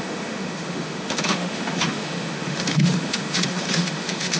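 Irregular light clicks and taps of fishing tackle being handled on a bass boat's deck, with one louder knock about three seconds in, over a low steady hum.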